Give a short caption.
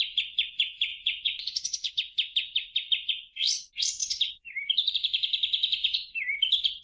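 Bird-lure recording of kapas tembak birds calling noisily: fast, high trills broken by sharp rising chirps, the phrases repeating over and over.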